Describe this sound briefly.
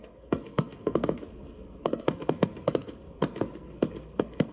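Fireworks going off: a continuous series of sharp bangs and cracks from bursting shells.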